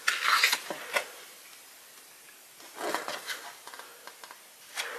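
Pages of a photo book being turned by hand: paper rustling and flapping in a few short bursts, about half a second in, around three seconds in and again near the end.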